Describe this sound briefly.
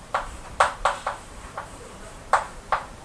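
Chalk writing on a chalkboard: faint, irregular taps and short strokes of the chalk, a dozen or so.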